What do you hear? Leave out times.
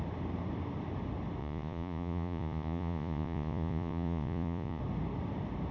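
Road noise heard inside a moving car at highway speed: steady tyre roar and engine hum.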